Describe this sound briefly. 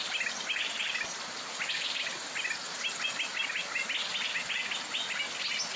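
Small songbirds chirping and trilling in dense, rapid runs over the steady rush of flowing water.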